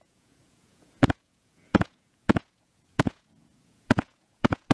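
Sharp taps of a finger on the recording device close to its microphone, mostly in quick pairs. They come about every half second to a second, then faster near the end.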